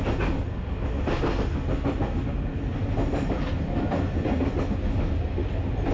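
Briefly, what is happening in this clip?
Moving TAZARA passenger train heard from inside the carriage: a steady low rumble with an irregular clatter of knocks and rattles from the wheels and coachwork.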